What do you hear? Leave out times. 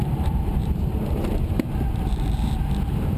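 MINI Cooper S JCW GP's four-cylinder engine driven hard through an autocross course.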